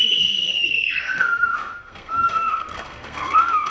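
High-pitched vocal shrieks: a long, steady squeal held for about the first second, then several shorter, lower squeals.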